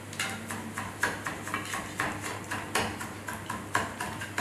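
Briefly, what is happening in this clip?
A wooden spoon stirring in a mixing bowl, knocking and scraping against its sides, with clinks of other utensils.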